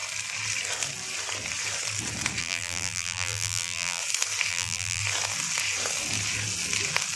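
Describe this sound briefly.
Onion, garlic paste and ginger paste sizzling steadily in hot mustard oil in a kadai, with scattered clicks and scrapes of the spatula as the masala is stirred.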